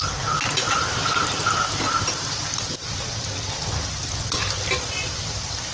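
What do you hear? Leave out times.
Banana fritter balls deep-frying in hot oil in a kadhai, a faint steady sizzle, with sharp clicks of a metal ladle striking the pan as the balls are turned.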